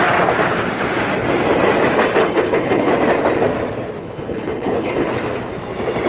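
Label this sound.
steam locomotive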